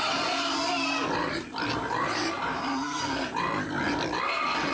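A pen of young pigs grunting together in a continuous din, loudest in the first second and a half.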